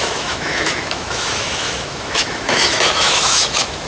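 Folded cardstock paper rubbed and pressed flat against a desktop by hand to crease it, a soft scratchy rubbing, with a few brief papery rustles over the last couple of seconds as it is handled.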